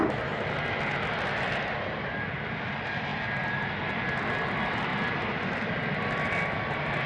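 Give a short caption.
F-35B hovering in short-takeoff/vertical-landing mode.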